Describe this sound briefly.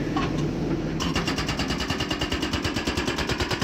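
Hydraulic breaker on a JCB 3DX backhoe loader hammering concrete in three bursts of rapid, evenly spaced blows, with the machine's diesel engine running steadily in the pauses between them.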